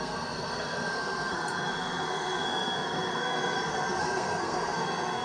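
A standing steam locomotive, hissing steadily with a few constant high whining tones over the hiss.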